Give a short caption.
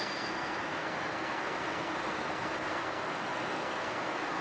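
KiHa 183 series diesel train running its diesel engines at a station platform: a loud, steady rumble and hum.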